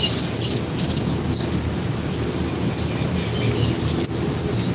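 Cockatiel making faint, short high chirps, scattered irregularly, the two loudest about one and a half and four seconds in.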